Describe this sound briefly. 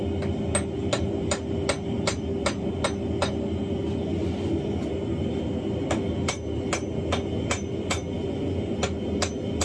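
Hand hammer striking red-hot wrought iron on an anvil.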